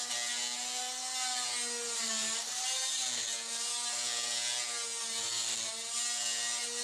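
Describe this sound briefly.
Budget oscillating multi-tool switched on and plunge-cutting into a wooden board. It runs with a steady pitched hum.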